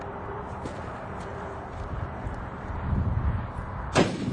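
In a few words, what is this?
rifle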